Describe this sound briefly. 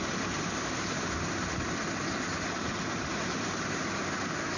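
Steady background hiss, even throughout, with a few faint low knocks.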